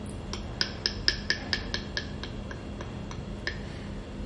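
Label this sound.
clicks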